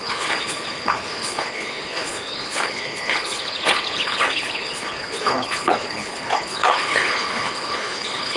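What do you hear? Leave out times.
A cat licking ice cream off a stick: faint, irregular wet lapping clicks.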